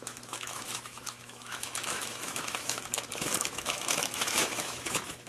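Paper burger wrapper being unwrapped by hand, crinkling and crackling without a break, busier in the second half.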